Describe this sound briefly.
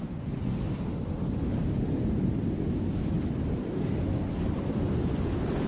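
Whitewater rapids rushing loudly around a kayak as it runs down through the rapid, with water and wind buffeting the microphone.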